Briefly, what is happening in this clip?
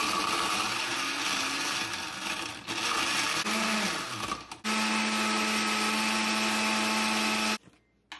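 Countertop blender blending strawberries into a smoothie.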